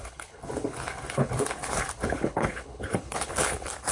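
Plastic rhinestone mesh sheet crinkling and crackling as it is handled and bent, with irregular sharp clicks.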